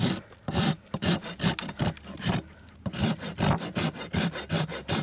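Hoof rasp filing the bottom of a horse's hoof wall in quick, rhythmic scraping strokes, about three a second, with a short pause about two and a half seconds in. This is the levelling stage of a hoof trim, filing the wall flat after nipping.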